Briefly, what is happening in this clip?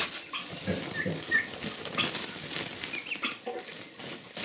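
Plastic feed sack rustling and pellets of compound feed pouring into a galvanized metal tub.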